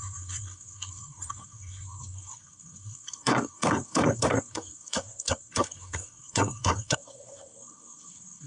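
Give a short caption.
Stone mortar and pestle (cobek and ulekan) being loaded and worked.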